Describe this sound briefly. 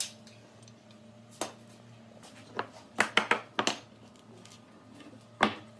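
Irregular sharp knocks and clatters, as of wooden pieces and tools being handled at a workbench, over a faint steady low hum.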